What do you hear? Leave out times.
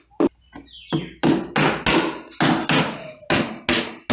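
Hammer driving nails into plywood and timber formwork boards.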